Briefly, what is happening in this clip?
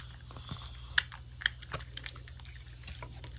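Domestic cat eating wet food (tuna and scallop) from a ceramic dish.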